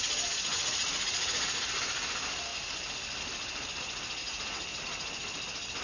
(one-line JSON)
{"title": "Fayette County, TX, USA - Sprinklers & Insects", "date": "2015-06-22 09:00:00", "description": "Recorded during early summer on a humid night in Ledbetter, TX. While I was recording the remnants of rain and the growing chorus of insects, a sprinkler system turned on. Recorded with a Marantz PMD 661 and a stereo pair of DPA 4060's.", "latitude": "30.13", "longitude": "-96.82", "altitude": "136", "timezone": "America/Chicago"}